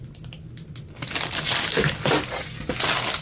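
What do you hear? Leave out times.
Clear plastic bag crinkling and crackling as it is handled, mixed with the rustle of hands in a cardboard shipping box. The crackles come in irregular bursts.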